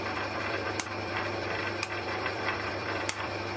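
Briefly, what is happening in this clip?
Lathe driving a Eureka form-relieving tool while it profiles a gear cutter.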